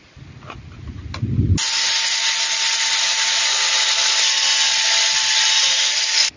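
Angle grinder running with a steady high whine as its disc grinds a groove into a PVC sheet. It starts about one and a half seconds in, after some low handling rumble, and cuts off suddenly near the end.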